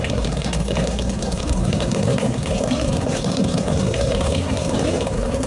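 Wine running steadily from a tank valve through the hose into a centrifugal pump, with the pump's low steady hum underneath, as the wine is racked off its fining sediment.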